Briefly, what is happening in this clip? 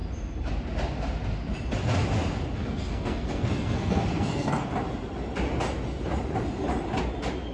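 Subway train running on the tracks.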